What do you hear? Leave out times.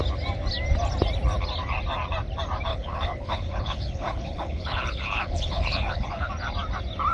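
A large flamingo flock honking and chattering: a continuous, overlapping mass of short goose-like calls with no pause.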